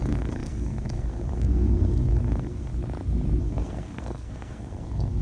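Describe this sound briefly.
Kitten purring steadily in a continuous low rumble.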